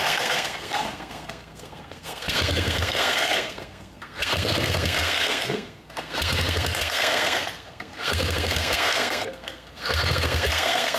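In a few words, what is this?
rotary engine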